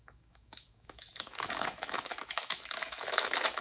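Cellophane wrap crinkling as it is handled, starting about a second in as a dense, continuous run of fine crackles.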